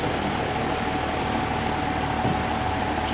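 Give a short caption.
A steady mechanical hum with a constant thin whine running through it, like a running fan or air-conditioning unit, with a few faint clicks scattered through.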